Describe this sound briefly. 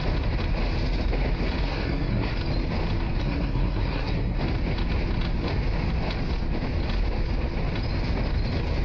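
Electric commuter train running, heard from inside the passenger car: a steady, loud rumble of the wheels on the rails.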